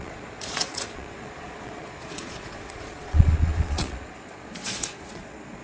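Plastic comic book bags crinkling and rustling as bagged comics are handled and shuffled, in short scattered crackles, with a low handling bump about three seconds in.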